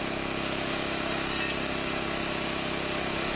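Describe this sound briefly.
Small petrol engine of a portable hydraulic power unit for the jaws of life, running steadily to drive the rescue tools.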